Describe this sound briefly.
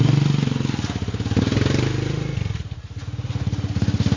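Honda TMX155's single-cylinder four-stroke engine pulling the motorcycle away on a road test after a carburetor cleaning, rising and falling in pitch as it rides off.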